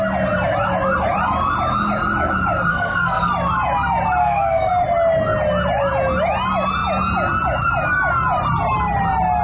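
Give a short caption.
Police sirens wailing.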